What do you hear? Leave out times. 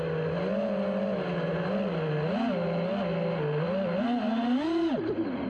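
A 5-inch FPV quadcopter's brushless motors (Emax Eco 2306 1700kv on 6S, turning T-Motor 5150 props) whining, the pitch rising and falling quickly with each throttle change.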